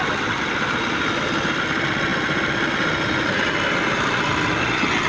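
Massey Ferguson tractor's diesel engine running steadily at low revs, with a trolley of sugarcane hitched behind.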